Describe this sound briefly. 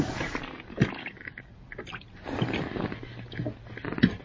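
Handling noise from ice-fishing gear and clothing.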